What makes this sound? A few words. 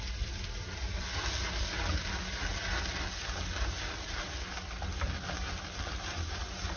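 frying onions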